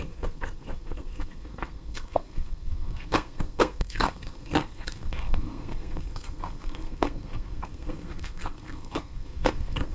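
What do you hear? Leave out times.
Close-miked chewing and biting of a mouthful of maratang: wet, crunchy mouth sounds with many small, sharp clicks.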